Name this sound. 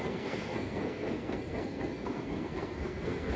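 freight train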